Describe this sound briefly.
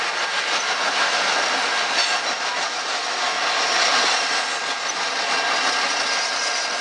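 Coal hopper cars of a freight train rolling past.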